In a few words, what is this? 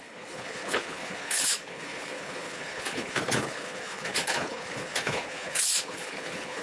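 MIG welder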